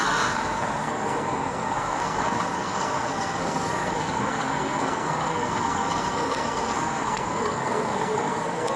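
OO gauge model railway layout in operation: a steady train-like running noise, with a few faint clicks near the end.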